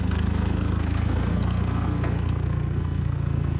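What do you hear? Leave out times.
Nissan Patrol GR's engine running at low revs as the 4x4 crawls through a steep rutted gully.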